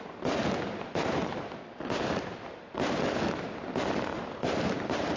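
A 72-shot fireworks battery (cake) firing in quick succession: about eight sharp shots, roughly one a second and some closer together, each followed by the crackle of the bursting shells.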